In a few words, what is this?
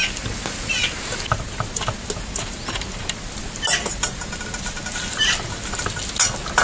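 birds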